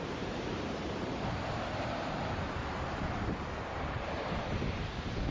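Steady rush of a waterfall and whitewater in a river gorge, with wind buffeting the microphone in gusts that grow stronger near the end.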